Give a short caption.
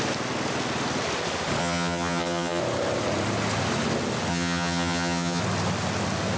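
ATV engines running steadily while the machines wade through a river, over the rush and splash of water churned by the wheels.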